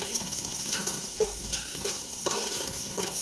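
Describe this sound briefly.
Food frying in a metal pan: a steady sizzle.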